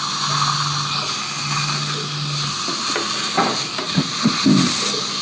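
Steady hiss of dental high-volume suction drawing air through a NOLA dry-field retractor and saliva ejector. A few light clicks and a short, louder burst of hiss come about four and a half seconds in.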